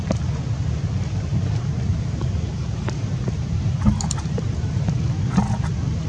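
A steady low outdoor rumble carries a few faint clicks. Two short crackling flurries come about four and five and a half seconds in, as a macaque bites and chews kernels off a corn cob.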